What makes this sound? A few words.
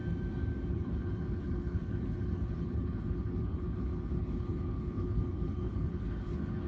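jet engine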